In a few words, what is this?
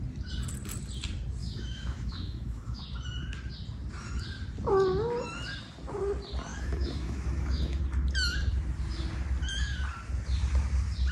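kitten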